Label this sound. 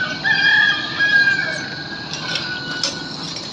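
rooster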